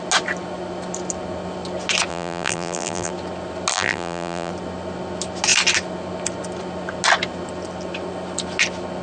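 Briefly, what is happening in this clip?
Gel-polish bottles and their caps clicking and tapping as they are handled and set down: a string of irregular sharp clicks, a few of them louder knocks.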